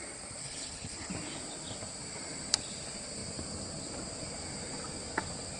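Steady high-pitched drone of insects in dry forest, holding several tones at once. Two short sharp clicks cut through it, a little under two and a half seconds in and again about five seconds in.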